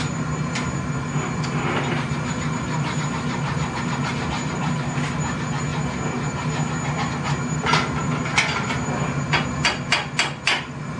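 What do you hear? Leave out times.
Steady roar and hum of the glass shop's furnace running throughout, under a steel blowpipe being rolled along the glassblower's bench arms.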